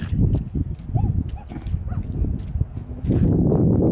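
A rock being handled and shifted in wet mud by hand: scattered clicks and wet squelches, with a louder stretch of scraping and squelching near the end.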